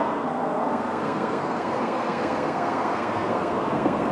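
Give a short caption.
Steady rumbling noise of a train running past on the tracks.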